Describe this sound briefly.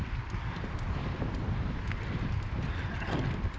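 Mountain bike riding fast over dirt single track: steady wind rush on the action camera's microphone over tyre noise on the dirt, with frequent small clicks and rattles from the bike over bumps.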